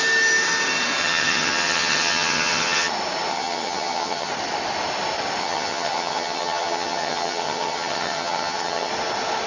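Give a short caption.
DeWALT DWP611 compact router running at high speed as the spindle of an X-Carve CNC machine, milling wood, with a shop vacuum running on the dust hose.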